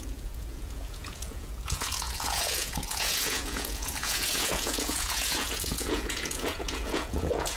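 Close-miked eating sounds: a bite into roasted seaweed wrapped around fried instant noodles and kimchi, then loud crisp crunching and wet chewing with many sharp crackles, starting about one and a half seconds in.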